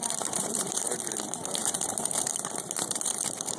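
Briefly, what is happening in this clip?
Christmas tree branches burning in an open fire, crackling with a dense run of sharp pops and snaps.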